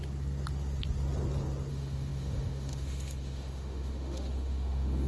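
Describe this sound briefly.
Adelaide Metro 3000 class diesel-electric railcars' engines running with a steady low hum out of sight.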